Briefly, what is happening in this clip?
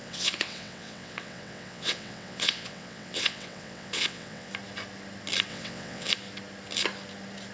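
Kitchen knife chopping an onion on a plastic cutting board.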